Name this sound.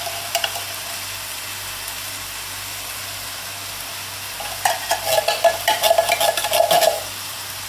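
frying pan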